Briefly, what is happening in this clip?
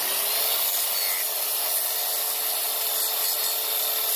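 Kreg plunge saw on its guide track switched on at its top speed setting, 6.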